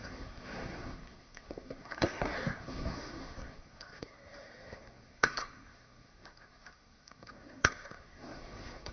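Cotter pin being fitted and its legs bent over on a sterndrive shift linkage pin: faint metal scraping and rustling, with two sharp metallic clicks about five seconds in and again two and a half seconds later.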